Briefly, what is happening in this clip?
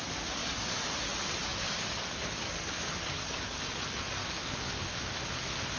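Tall waterfall plunging over a rock cliff into a pool close by: a steady, loud rush of falling water.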